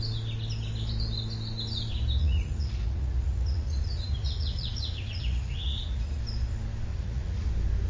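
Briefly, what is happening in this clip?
Small birds chirping and twittering, with a short high note repeated at an even pace, over a steady low hum.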